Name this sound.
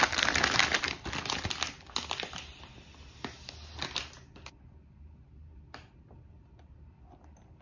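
plastic bag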